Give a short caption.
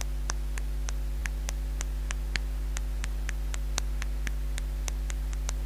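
Fingernails tapping on an LG touch-screen phone's glass while typing a text.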